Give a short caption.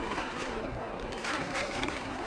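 Steady wind noise on the microphone.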